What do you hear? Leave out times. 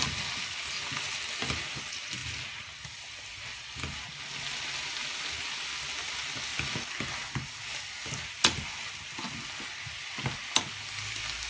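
Sliced eggplant, peppers and onion sizzling as they stir-fry in a wok, with a steady frying hiss. A spatula turning the vegetables scrapes and now and then taps sharply against the pan.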